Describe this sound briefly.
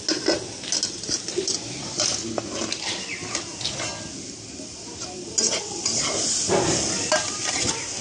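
Metal spatula scraping and clinking against an aluminium karai at irregular intervals as cooked sanche shak greens are scooped out into a bowl, over a faint sizzle from the pan.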